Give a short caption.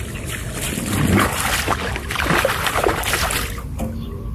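A hooked freshwater fish splashing at the water's surface as it is played on a pole line.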